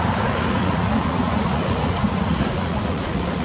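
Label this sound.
vehicle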